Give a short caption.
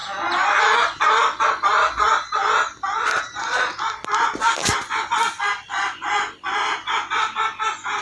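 Bird calls.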